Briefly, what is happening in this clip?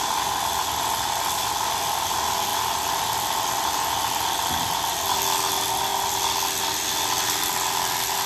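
Corded electric pet clippers running with a steady buzz as they shave a Persian cat's long coat.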